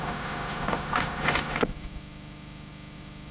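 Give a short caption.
Scattered clicks and knocks from handling a home video camera over a steady hum with several tones.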